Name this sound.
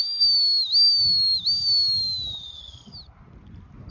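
whistle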